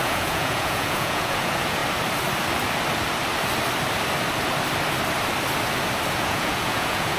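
Spring-fed mountain stream rushing over rocks: a steady, even wash of water with no breaks.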